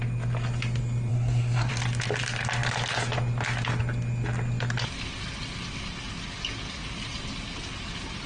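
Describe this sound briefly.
Kitchen prep sounds: a metal spoon clinking and scraping against a glass measuring jug and a bottle being handled as oil and seasoning are mixed.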